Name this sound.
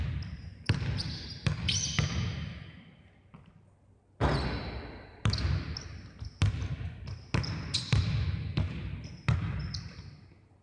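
basketball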